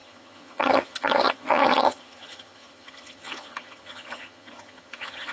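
Three short voice-like sounds in quick succession a little over half a second in. Otherwise faint small clicks from plastic phone parts being handled and pressed into place.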